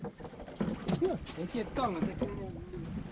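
Indistinct talking on a small boat at sea, with wind buffeting the microphone and a steady background of wind and water.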